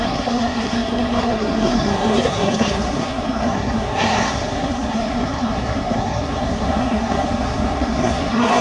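WEN benchtop drill press running with a steady motor hum. A few times, its bit bites noisily into a plastic electrical conduit box as the hole is drilled.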